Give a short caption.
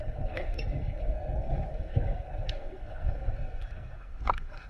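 Muffled underwater pool sound picked up through a submerged camera.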